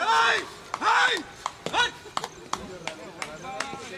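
Two drawn-out shouted calls from players, then a run of sharp, irregular knocks that fade near the end.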